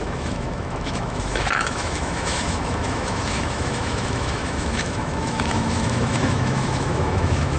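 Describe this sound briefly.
Crepe-making work sounds: scattered clinks and knocks of utensils and dishes over a steady background hum.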